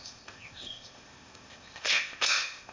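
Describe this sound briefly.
Sharp metallic clicks and clacks from a Ruger 10/22 semi-automatic .22 rifle being made ready to fire: several small clicks.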